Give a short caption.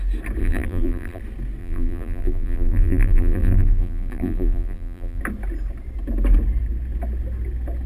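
Outboard motor on a small motorboat running at low speed as the boat manoeuvres. It makes a steady low rumble, with a few sharp knocks along the way.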